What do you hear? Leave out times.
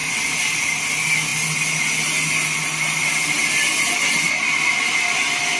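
Vertical band sawmill running and cutting through a wooden slab, a steady loud mechanical whine with a high hiss.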